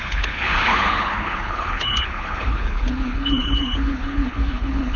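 Starter motor of a Nissan Skyline GT-R (R32) with a blown RB26 twin-turbo straight-six, cranking slowly and weakly from about three seconds in. It makes a whirring that rises and falls, 'wiin wiin', and the engine never catches: a labouring starter that is the sign of serious internal engine damage. Short high beeps repeat about every second and a half.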